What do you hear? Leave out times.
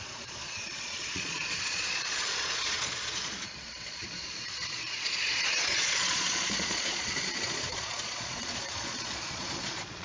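Model freight train running on sectional track, led by a Norfolk Southern Dash 9 diesel. Its wheels make a steady rolling rattle that swells louder several times as the cars pass close by.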